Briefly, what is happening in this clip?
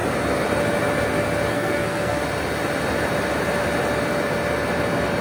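Steady rushing wind and surf noise on the beach.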